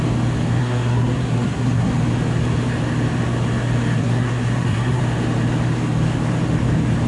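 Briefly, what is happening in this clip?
A steady low hum over a faint background hiss.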